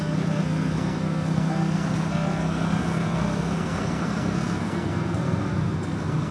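Motorcycle engine running steadily at highway cruising speed, around 65 mph, with wind and road noise rushing over the microphone. The pitch holds even throughout.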